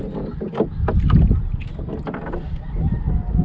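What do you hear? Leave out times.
Water lapping against the hull of a small wooden outrigger boat, over a steady low rumble.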